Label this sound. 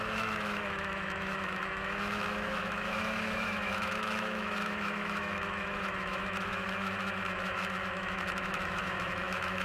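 quadcopter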